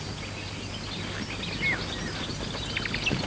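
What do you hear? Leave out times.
Birds chirping and trilling in the trees, with a horse approaching along a dirt road.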